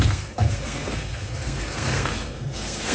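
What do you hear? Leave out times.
Crumpled kraft packing paper rustling and crackling in uneven surges as it is pulled out of a cardboard box to unwrap a vase.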